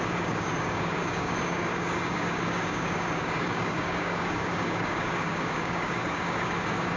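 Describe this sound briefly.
Fire truck's heavy diesel engine running steadily: a loud, even drone with a constant low hum.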